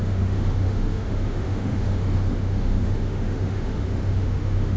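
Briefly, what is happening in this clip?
Ferry engine running with a steady low drone under the rush of its churning wake water.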